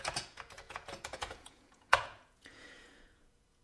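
Keystrokes on a Commodore 64 keyboard typing a command, then one sharper, louder key press about two seconds in: the Return key that starts the disk directory load.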